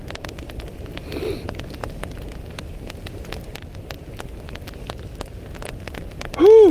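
Campfire crackling, with sharp pops scattered all through. Near the end a short, loud pitched sound rises and falls in pitch.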